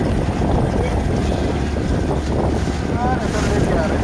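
Steady low rumble of a motorboat under way, with wind buffeting the microphone.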